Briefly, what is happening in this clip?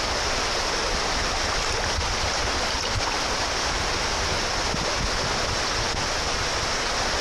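Small stream running steadily over a shallow gravel bed, an even rushing and babbling of water.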